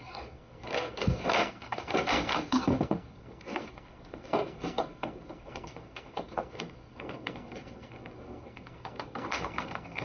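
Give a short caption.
Irregular clicks, taps and knocks of an LCD TV's power board being worked loose with a screwdriver, unplugged and lifted out of the TV's metal chassis.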